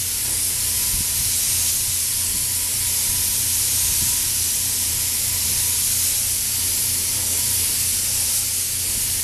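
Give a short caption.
Compressed-air gravity-feed spray gun hissing steadily as it sprays green basecoat onto primed motorcycle fairing panels.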